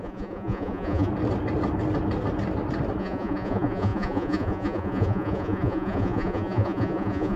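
A silicone spatula stirring flour and crushed nuts in a glass bowl, with many light clicks and scrapes against the glass, over a steady low hum.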